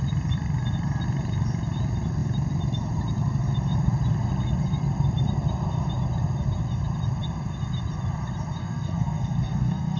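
A steady, fluctuating low rumble with no distinct events.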